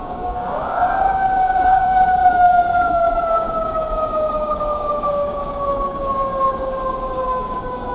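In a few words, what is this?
siren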